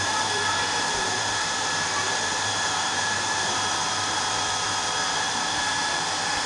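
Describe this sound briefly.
Food processor motor running steadily at full speed with a whine, blending dates, nuts and oil into a crumbly pie-crust mixture.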